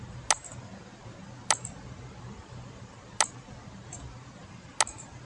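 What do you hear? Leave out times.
Computer mouse clicking.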